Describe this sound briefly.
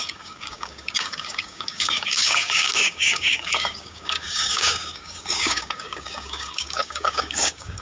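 Children eating rice and vegetable curry with their hands: faint, irregular chewing and smacking mouth sounds with small clicks.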